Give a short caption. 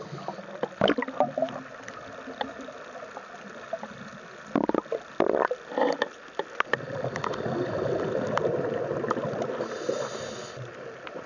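Scuba diver breathing through a regulator underwater.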